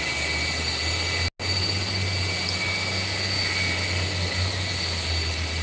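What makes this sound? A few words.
mechanical rumble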